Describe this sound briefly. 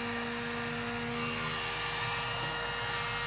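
Heat gun switched on and running steadily, its fan motor giving an even hum, while it warms vinyl wrap film along a hood edge.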